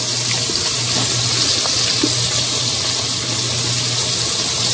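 Steady hiss of fish frying in hot oil, with a low steady hum underneath and a few faint ticks.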